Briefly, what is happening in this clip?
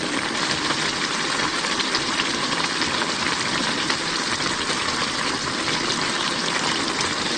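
Shad in its sauce simmering on low heat in a stainless steel frying pan, a steady sizzle.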